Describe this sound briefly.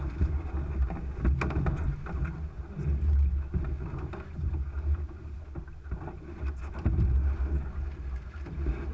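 Water rushing along the hull of a Thistle sailing dinghy under way, with wind buffeting the microphone in a deep rumble.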